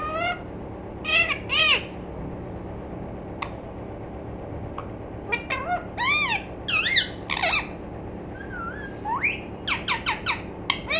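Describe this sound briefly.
Young Indian ringneck parakeet squawking and chirping.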